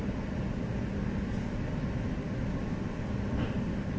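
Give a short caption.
Inside a JR East 701 series electric train while it runs: a steady rumble of wheels on rail with a steady hum beneath it.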